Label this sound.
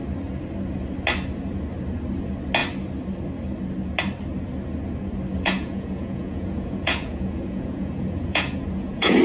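metronome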